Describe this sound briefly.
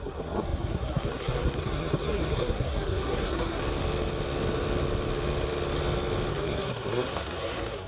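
Two-stroke Yamaha moped engine running under way.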